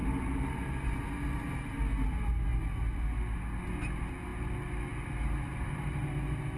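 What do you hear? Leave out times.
Subaru BRZ's 2.0-litre flat-four engine, heard from inside the cabin, pulling up through the revs under acceleration.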